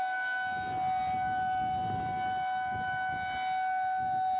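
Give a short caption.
Federal Signal 2001-SRN rotating electromechanical tornado siren sounding a steady tone during a test, its horn turning on the pole while the pitch holds level.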